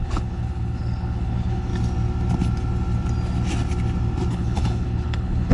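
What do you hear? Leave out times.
Steady machinery hum from running air-conditioning equipment, with repeated clicks, taps and plastic-and-metal rattles as a heat pump's defrost control board and its wires are worked loose in the control panel.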